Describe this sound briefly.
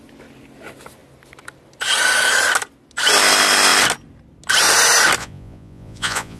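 Milwaukee M18 Fuel One-Key impact driver hammering on a car lug nut in several short bursts, the last the loudest, breaking loose a nut torqued to 150 ft-lbs.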